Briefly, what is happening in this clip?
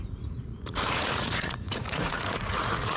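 Clear plastic bag crinkling as hands rummage in it for a fishing bobber.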